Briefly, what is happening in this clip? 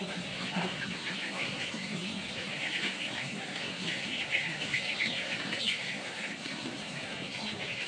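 A flock of young country chickens (nati koli) and chicks calling together, a continuous chatter of many overlapping short, high peeps and clucks, over a steady low hum.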